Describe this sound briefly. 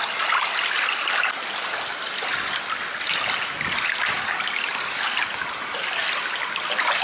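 Small waves lapping on a lake's sandy, pebbly shore: a faint, soft trickling with many small irregular splashes.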